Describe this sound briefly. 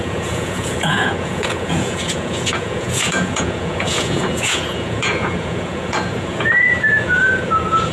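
Intermittent metallic clinks and knocks of tools and the steel propeller shaft as the shaft is fitted under a Toyota Land Cruiser.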